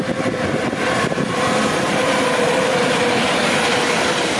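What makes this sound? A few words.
freight train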